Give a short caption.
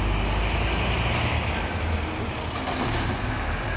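Scania coach's diesel engine running as the bus pulls away, a deep steady rumble.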